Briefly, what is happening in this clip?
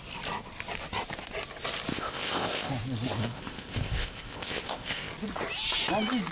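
Stray cats and dogs crowding around food being handed out.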